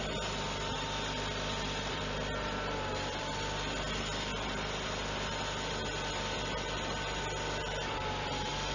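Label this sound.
tractor engine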